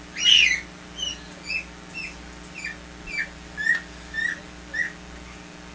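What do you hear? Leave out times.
A bird calling.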